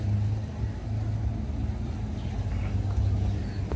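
A motor vehicle's engine running with a steady low hum, over faint street noise.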